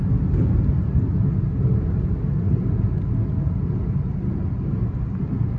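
Low, steady rumble of a diesel switcher locomotive moving off down the yard track, slowly fading as it gets farther away.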